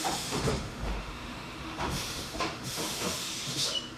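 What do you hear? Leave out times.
Bursts of compressed-air hiss from a Haas CNC mill's air blast during an automatic tool-height measuring cycle, with two short high beeps.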